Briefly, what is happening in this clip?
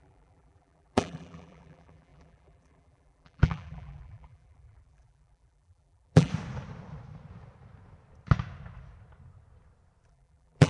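Aerial firework shells bursting in a display: a series of sharp bangs, some single and some in quick clusters of two to four, each trailing off in a long fading echo.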